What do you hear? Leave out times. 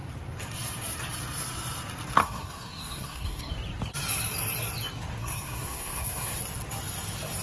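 Steady rain ambience.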